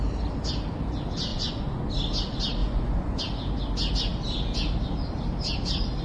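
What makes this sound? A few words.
bird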